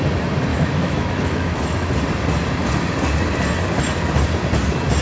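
Freight cars of a CSX manifest train rolling past close by: a steady low rumble of steel wheels on rail, with quick clicks of wheels over rail joints from about one and a half seconds in.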